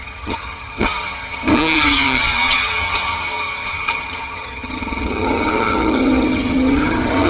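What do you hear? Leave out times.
Dirt bike engine running under a heavy low rumble.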